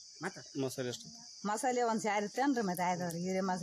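Steady high-pitched insect buzz, with a woman's voice breaking in briefly and then talking through the second half.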